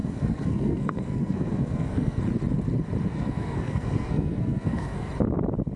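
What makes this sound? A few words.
electric skateboard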